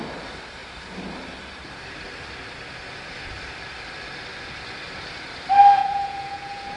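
Steam locomotive whistle sounded once, near the end: a single steady note that starts sharply and is held for about two seconds, softening as it goes. Under it is the steady hiss of escaping steam.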